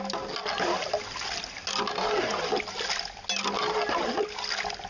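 A spatula stirring chopped cassava pieces in a pot of water, the water sloshing and the pieces and spatula scraping against the pot, in three bouts of about a second each.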